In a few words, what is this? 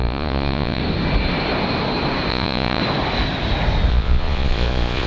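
turboprop aircraft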